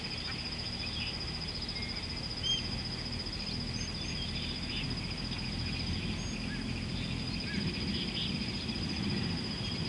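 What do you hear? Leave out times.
Outdoor wildlife ambience: scattered short bird chirps over a steady high-pitched whine and a low, even background rumble.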